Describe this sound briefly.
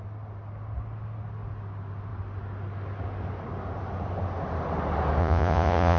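A vehicle passing by.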